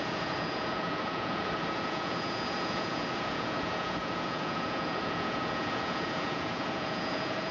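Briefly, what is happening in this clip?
Tour helicopter in steady flight heard from inside the cabin: a constant drone of engine and rotors with a steady whine running through it.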